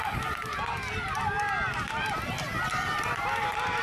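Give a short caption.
Crowd of spectators shouting and cheering at a horse race, many voices at once.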